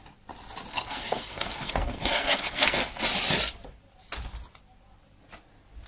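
Plastic packaging crinkling and rustling as it is handled, for about three seconds, then a few faint clicks.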